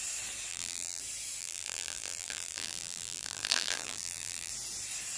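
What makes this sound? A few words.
spray can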